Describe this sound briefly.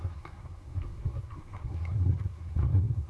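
Kayak being paddled on choppy water: water slapping against the hull as a low, uneven rumble, with splashes and drips from the double-bladed paddle.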